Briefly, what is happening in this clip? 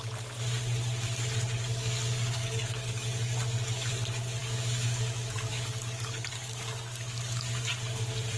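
Small electric motor of a miniature model cement mixer running with a steady low hum under a constant hiss.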